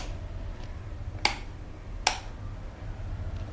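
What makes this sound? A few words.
clicks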